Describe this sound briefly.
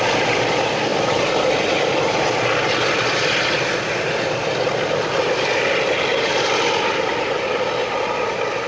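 Banking diesel locomotives working hard under load as they push a loaded grain train up a grade, a steady engine drone that slowly fades as they draw away.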